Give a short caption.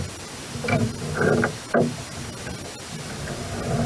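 Handling sounds of a spinning rod and reel in a canoe: rustling, knocks and clicks as the line is rigged and a cast is made.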